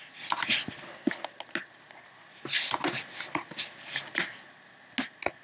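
Scattered sharp clicks of a computer mouse and keyboard, with a few short, softer rustles between them.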